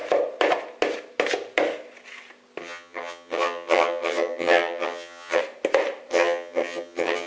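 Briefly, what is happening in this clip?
A metal spoon scraping batter out of a plastic mixing bowl.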